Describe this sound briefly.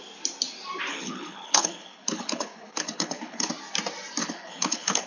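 Typing on a computer keyboard.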